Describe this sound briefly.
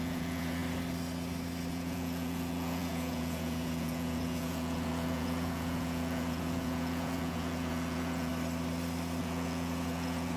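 John Deere 322 lawn tractor's three-cylinder engine running steadily under way.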